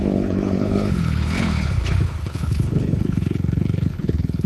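Honda CRF250R four-stroke single-cylinder motocross bike running: its engine holds a steady pitch for about two seconds, then the pitch drops away. It settles into a low, pulsing chug as the bike rides slowly close by.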